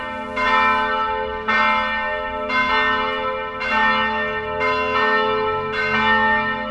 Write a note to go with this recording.
Saturday morning at the square in front of the big church. Sony PCM -D100